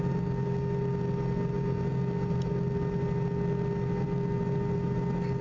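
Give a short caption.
Airliner cabin noise while taxiing: the jet engines' steady hum, with several unchanging tones over a low rumble.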